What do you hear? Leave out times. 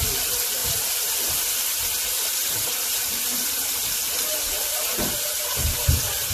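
Marinated chicken pieces sizzling on a hot ridged electric grill pan as they are laid down one by one with tongs: a steady hiss with scattered soft knocks of the tongs and meat against the pan.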